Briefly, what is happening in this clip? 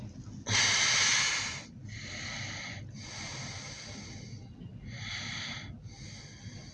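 A person breathing close to the microphone.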